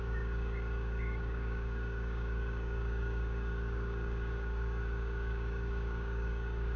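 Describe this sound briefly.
Steady, unchanging drone of running shop machinery.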